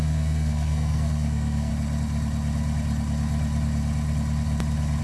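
Car engine idling steadily, a constant low hum with no change in speed.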